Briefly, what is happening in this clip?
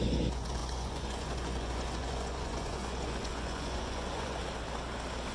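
Model steam locomotive, a Southern Pacific 4449 Daylight, and its passenger cars rolling past on the model track: a faint, even hiss of wheels and motor.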